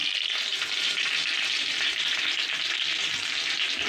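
Shallots and dried red chillies frying in hot oil in a metal pan: a steady sizzle with a fine crackle.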